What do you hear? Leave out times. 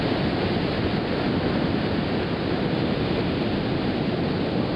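Ocean surf breaking on a sandy shore, mixed with wind blowing across the microphone: a steady, dense rush of noise.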